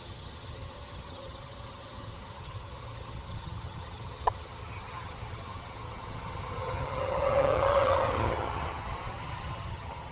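Electric ducted fan of an E-flite Viper 70mm EDF jet whining in flight, growing louder and briefly rising in pitch as the jet passes closest about seven seconds in, then fading. A single sharp click about four seconds in.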